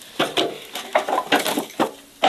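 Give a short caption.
Firewood being handled and loaded into a rusty metal stove.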